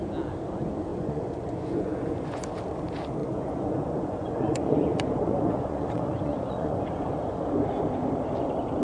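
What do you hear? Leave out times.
Open-air ambience with faint, indistinct voices and a few sharp clicks.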